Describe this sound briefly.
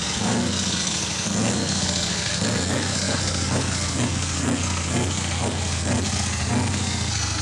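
Scania R500 Topline's V8 diesel running.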